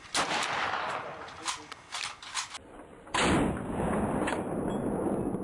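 Romanian PSL rifle firing 7.62x54R with its stock muzzle brake: two loud shots about three seconds apart, with a few fainter pops between them. A steady low rumble carries on after the second shot.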